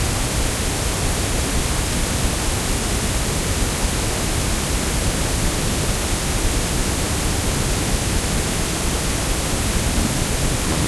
Ambience - dawn atmosphere - air - light wind - south France - provence - far village - no insects
Quiet evening atmosphere recorded in the mountains in south of France.
Some wind a bell of a village nearby.
ambiance, dawn, evening, field-recording, mountain, soundscape, village, white-noise, wind